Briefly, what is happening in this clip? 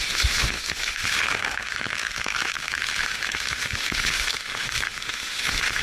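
Waterfall water pouring and spraying onto an action camera's housing: a dense crackling hiss with many sharp droplet hits.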